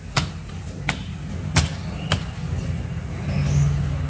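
Four sharp taps of fingers on the wrapped sticker packs in a cardboard box, within about two seconds, over a steady low rumble.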